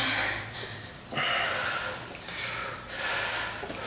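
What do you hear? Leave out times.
Hard breathing of a person straining through a leg-raise ab exercise.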